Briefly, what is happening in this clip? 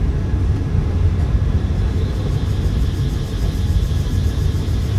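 Passenger train running along the track, a steady low rumble heard from inside the carriage.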